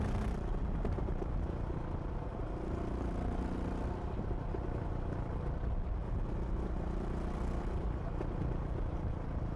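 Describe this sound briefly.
Royal Enfield Bullet 500's single-cylinder four-stroke engine and exhaust pulling on the road, its pitch rising and dropping back several times as it accelerates through the gears, with bursts of wind noise.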